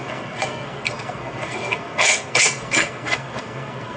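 Glassware being handled on a bench: a glass jar with a screw lid is fiddled with, giving a single click about half a second in and then a cluster of three sharper clicks and scrapes around two to three seconds in.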